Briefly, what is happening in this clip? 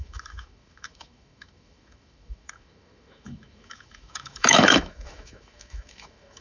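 Toy cars being handled: scattered small clicks and rattles.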